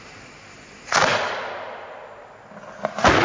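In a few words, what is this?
firework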